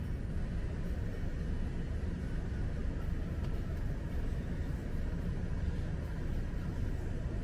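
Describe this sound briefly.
Steady low rumble of a car heard from inside its cabin, with no sudden changes.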